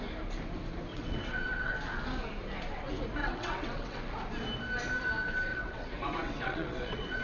Longshan Temple Station, 萬華區 Taipei city - Enter the MRT station
Wanhua District, Taipei City, Taiwan, 3 November